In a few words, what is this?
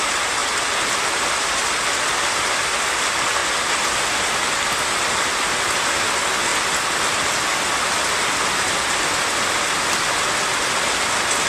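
rain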